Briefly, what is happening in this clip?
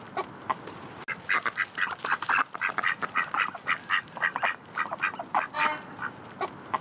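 A large flock of ducks quacking and calling over one another in a dense, continuous chorus.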